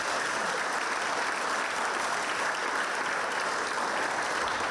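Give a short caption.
Audience applauding: a dense, steady clapping that starts abruptly and holds at a constant level.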